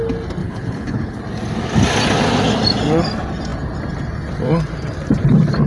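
Low steady rumble of a vehicle engine as the car creeps slowly through a herd of cattle on a dirt road, with people's voices calling out over it. A brief rush of noise comes about two seconds in.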